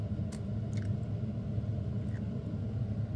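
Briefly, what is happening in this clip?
Raw eggs being cracked into a ceramic bowl: sharp clicks and knocks of shell on the bowl rim and handling of the bowl.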